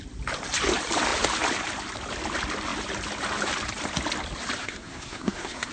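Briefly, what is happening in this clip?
Rustling of wet grass and leaves with small splashes, as someone wades through a flooded, overgrown field.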